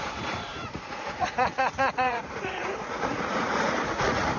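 Skis sliding and scraping over groomed snow while skiing downhill, with wind on the microphone; the scraping grows louder over the last couple of seconds. Short voice sounds come about one and a half seconds in.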